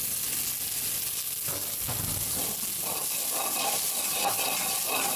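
Diced onion and garlic frying in melted butter in a stainless steel pot, with a steady sizzle.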